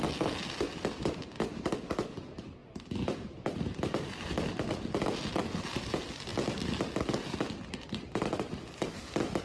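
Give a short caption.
Aerial fireworks bursting overhead: rapid volleys of sharp bangs and pops, with crackling stars in between.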